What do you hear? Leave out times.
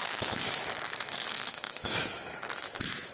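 Aerial fireworks going off: rapid strings of bangs and crackling. There are several short lulls, each ended by a sudden fresh volley.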